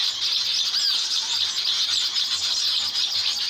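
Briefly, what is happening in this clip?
Dense, continuous high-pitched chirping of small birds, many short chirps overlapping without a break: a bird-call lure recording played from an MP3 speaker to draw birds to the trap sticks.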